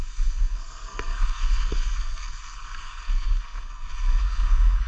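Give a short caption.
Wind buffeting the microphone of a skier's camera, a heavy fluttering rumble, over the steady hiss and scrape of skis sliding on packed snow, with scattered sharp clicks.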